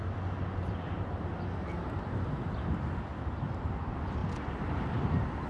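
Wind rushing over the microphone, with the steady drone of an RC seaplane's small motor underneath as it taxis on the water.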